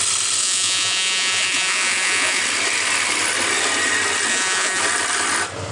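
A gouge cutting the inside of a spinning wooden bowl on a wood lathe: a steady hiss of shearing wood over the lathe motor's hum. The cut stops suddenly near the end, leaving only the motor hum.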